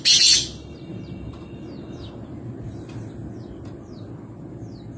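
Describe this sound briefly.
Black francolin calling.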